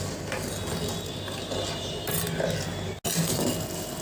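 Steel ladle stirring sugar syrup in a steel pot on the stove, scraping and clinking against the metal as the syrup heats up.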